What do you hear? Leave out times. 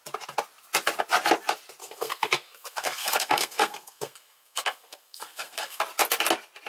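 Makeup palettes and products being handled and slotted into a wooden desktop organizer: a run of small clicks, taps and knocks.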